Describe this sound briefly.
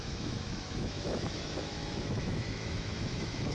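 Wind rushing over the microphone on a moving moped, with the engine running steadily underneath.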